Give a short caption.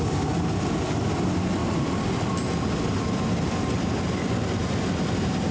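Diesel-electric locomotive hauling a container freight train past, with the engine running and the wagons rumbling steadily over the rails.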